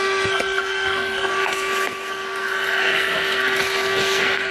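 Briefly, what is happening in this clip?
Handheld 12-volt car vacuum cleaner running with a steady motor whine, with crackling and ticking as dry porridge oats are sucked up through its nozzle.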